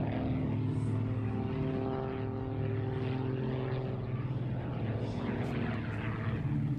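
MXS aerobatic plane's piston engine and propeller droning steadily in flight, the drone wavering about four and a half seconds in.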